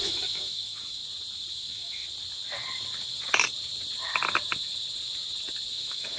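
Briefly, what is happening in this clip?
Steady high-pitched drone of insects in a cornfield, with scattered rustles and snaps of dry corn leaves and husks as ears are picked.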